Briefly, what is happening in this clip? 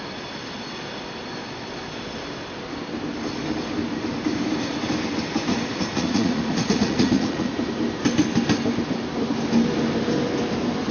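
Class 390 Pendolino electric train running slowly past along a curved platform, with its wheels clicking over the rail joints and squealing now and then.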